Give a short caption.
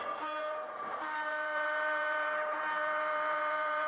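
Diesel horn played by an HO-scale locomotive's DCC sound decoder: one short blast.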